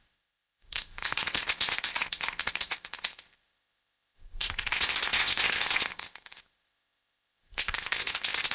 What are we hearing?
Spray Paint Shake
Multiple shaking spray paint can with rattle
spray-can, paint, can, spray, shake, shaking, aerosol, SprayPaint, rattle, spraycan